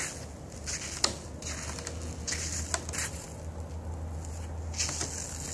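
Footsteps on frost-covered wooden decking: irregular soft scuffs with a couple of sharp clicks, over a low steady hum.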